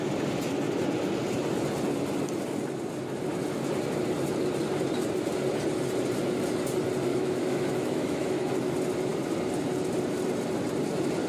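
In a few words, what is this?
cotton gin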